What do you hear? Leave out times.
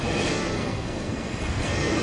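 Double-stack container train's well cars rolling past close by: a loud steady rumble of steel wheels on rail with repeated clacks as the wheelsets pass, and a high-pitched wheel squeal that comes and goes.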